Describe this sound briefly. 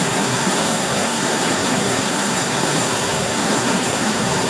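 Steady hiss and hum of an old 16mm film soundtrack, with a few faint clicks.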